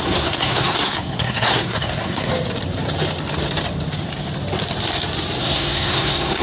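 Desiccated coconut powder poured from plastic packets into hot ghee in a large iron kadhai: a steady hiss of the ghee sizzling, with crackling and rustling from the packets.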